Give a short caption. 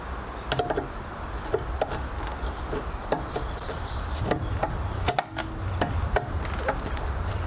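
End-cutting pincers gripping and prying at an aluminium door frame's top plate, giving repeated metallic clicks, scrapes and creaks.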